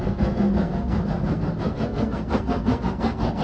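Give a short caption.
Brienz Rothorn Bahn rack steam locomotive No. 2 working hard uphill, its exhaust blast a rapid, even run of chuffs.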